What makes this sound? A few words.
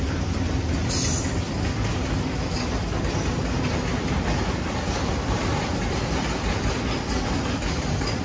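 diesel locomotive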